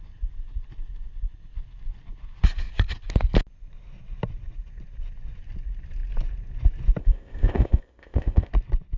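Scott Scale hardtail mountain bike riding down a dirt track, with steady wind buffeting and tyre rumble. Clusters of sharp rattles and clacks come from the bike jolting over bumps, about two and a half seconds in and again near the end.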